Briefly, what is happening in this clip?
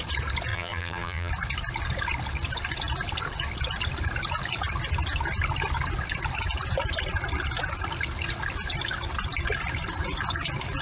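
Brook water trickling steadily, with a constant high-pitched drone over it.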